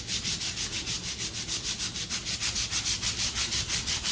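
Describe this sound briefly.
Hand sanding with sandpaper on a painted MDF frame.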